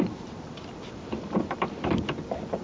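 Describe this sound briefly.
Kayak paddle strokes.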